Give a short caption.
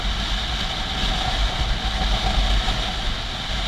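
Motorcycle riding at speed.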